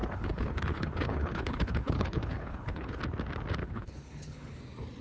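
A car on the move with wind buffeting the microphone and a quick run of knocks and rattles; about four seconds in the clatter eases off into a quieter, steadier road noise.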